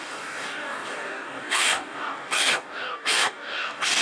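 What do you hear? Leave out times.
A person blowing hard on a dusty circuit board to clear the dust.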